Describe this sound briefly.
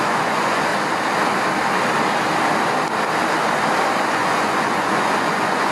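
Diesel trains running at a station.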